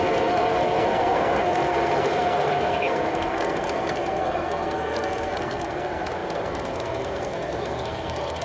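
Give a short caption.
G-scale model diesel freight train running past on garden track: a steady motor-and-wheel hum with a few tones in it that fades as the locomotives move off, leaving faint clicking from the freight cars' wheels on the rails.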